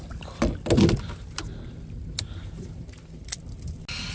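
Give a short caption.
Small fishing boat on the water.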